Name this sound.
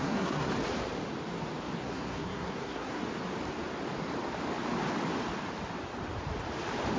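ocean waves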